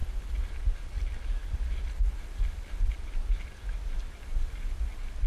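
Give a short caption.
Running footfalls and wind buffeting on a body-worn camera's microphone while climbing steps on a woodland trail: a low, uneven rumble with irregular thuds.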